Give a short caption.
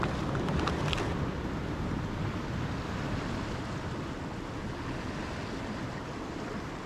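Pacific Ocean surf washing on the beach with wind rumbling on the microphone, a steady noise throughout.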